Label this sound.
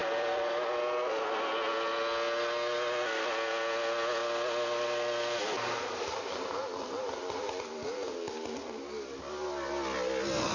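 race car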